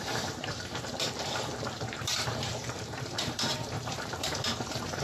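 Metal spoon clinking against a metal tray every second or so as syrup is spooned over a bread dessert. Under it is a soft steady sizzle of the syrup simmering in the tray.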